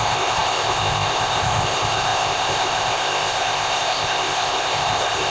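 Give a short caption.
Hot air gun running steadily, its fan and blowing air making an even hiss as it melts the tip of a hot-glue stick.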